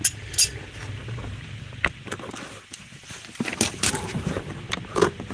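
Scattered sharp metal clicks and clinks, about half a dozen at irregular spacing, the loudest pair close together about three and a half seconds in, from a hand tool working the upper caliper bolt of a front disc brake.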